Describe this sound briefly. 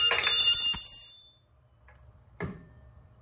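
A steel combination wrench dropped onto a concrete garage floor: a few light clinks.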